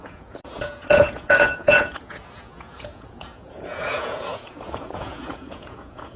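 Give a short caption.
A person eating: utensils clink and scrape against a glass mixing bowl.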